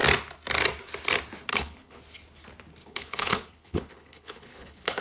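Large cardboard shipping box being handled and opened by hand: a series of short, irregular scraping and rustling noises of cardboard.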